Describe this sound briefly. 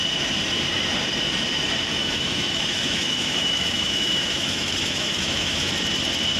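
Noble Industries linear CNC lathe turning a small metal part: the spindle and pneumatic chuck spinning at speed while the tool cuts, giving a steady machining noise with a constant high whine.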